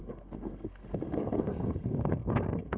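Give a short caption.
Strong wind buffeting the microphone in uneven gusts.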